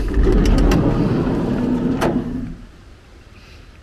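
Toyota HiAce van's sliding side door pulled open by its handle: a few clicks from the latch, then the door rumbles back along its track for about two and a half seconds, with a sharp click a little past one and a half seconds in.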